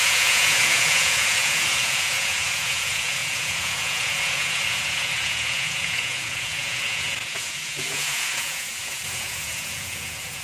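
Pork and onion frying in hot oil in a wok as a dark sauce goes in: a loud sizzle that is strongest at the start and slowly dies down, fading further near the end.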